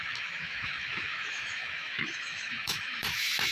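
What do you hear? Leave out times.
Hand hammer striking red-hot steel on an anvil: sharp metallic blows, first in irregular clusters.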